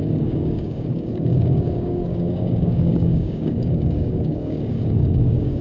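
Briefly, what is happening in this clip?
Car engine heard from inside the cabin, accelerating hard with its pitch climbing and dropping back again and again as it changes gear.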